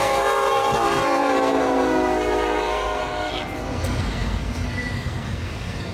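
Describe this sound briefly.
Diesel locomotive air horn sounding two chord blasts as the train runs by.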